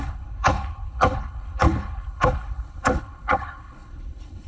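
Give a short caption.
Hatchet blows on a wooden crossbar and upright pole, each a sharp knock with a short ring.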